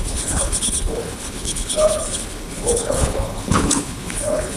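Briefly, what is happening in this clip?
Pencil and paper blending stump rubbing on a Zentangle paper tile during shading, in stretches of soft scratchy strokes, with a few soft bumps and a couple of sharp clicks from handling the tile and tools.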